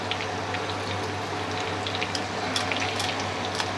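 Mutton pieces in a karahi sizzling and bubbling in their own rendered fat: a steady hiss with scattered small pops and crackles.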